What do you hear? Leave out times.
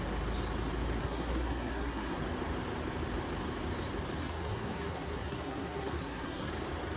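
Steady outdoor background hiss with a low rumble, with several short, high, falling bird chirps scattered through the later part.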